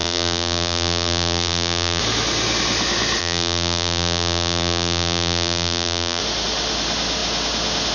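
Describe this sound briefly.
Belt sander running steadily with a loud hiss and a low hum underneath, as a hickory axe handle is sanded against it.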